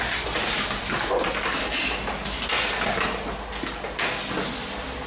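Handling noises: a few sharp knocks and clatters, the clearest at the very start, about two and a half seconds in and about four seconds in, amid softer rustling.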